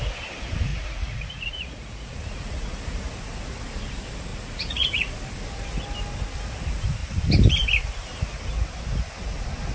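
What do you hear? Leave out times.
Strong wind buffeting the microphone in gusts.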